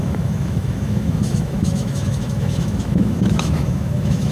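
Marker pen writing on a whiteboard: faint scratching in short strokes, with a few light ticks as the tip lifts and touches down.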